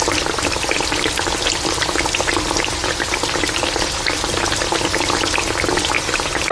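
Surf washing on a sandy beach: a steady fizzing, crackling hiss of foam and spray that cuts off suddenly near the end.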